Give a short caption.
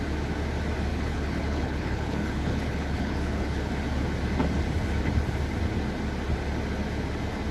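Heavy rain falling on a car's roof and windscreen, heard from inside the cabin over the steady low hum of the car's engine.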